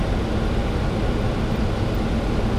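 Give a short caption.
Steady cockpit noise of a Boeing 737-800 on final approach: the rumble of airflow and engines.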